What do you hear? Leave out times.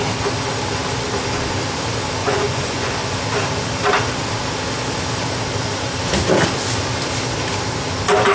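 Ratchet and socket tightening a new electric water heater element.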